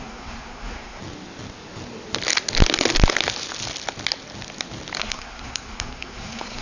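Plastic wrapping and sheeting crinkling as a shrink-wrapped needle bearing is picked up: a loud crackly burst about two seconds in with two sharp knocks in it, then scattered faint crackles.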